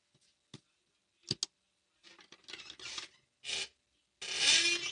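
Cloth rustling and rubbing as cotton fabric is smoothed and shifted by hand under a sewing machine's presser foot, with a few sharp clicks about one and a half seconds in and a louder stretch of rustling near the end.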